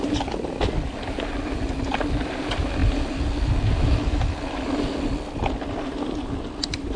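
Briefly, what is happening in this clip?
Mountain bike being ridden fast over a dirt singletrack: tyre rumble and wind on the microphone.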